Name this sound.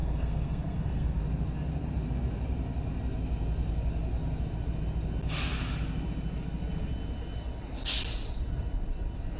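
train horn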